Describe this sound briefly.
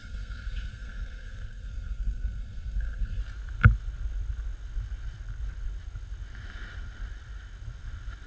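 Snowboard sliding down a snow slope: a steady low rumble of the board over the snow mixed with wind on the microphone.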